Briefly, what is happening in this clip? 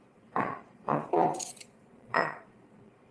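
Cups, saucers and cutlery knocking and clinking as a barista handles crockery.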